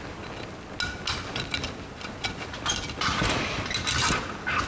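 Light metal clicks and scrapes as throttle shafts with their linkages are slid back into the throttle plate of a Rochester 4-jet carburetor. Two sharp clicks come about a second in, then a busier run of clicks and rattles from about three seconds, the loudest near the end.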